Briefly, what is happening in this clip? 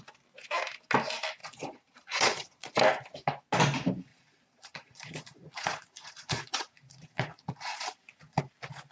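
Cardboard hockey card hobby box being handled and opened by hand: irregular rustling, scraping and tearing of cardboard and wrapping in short bursts.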